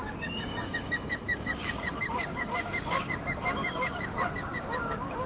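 Birds calling: a fast, regular run of short high chirps, about five a second, with other scattered calls over and after it.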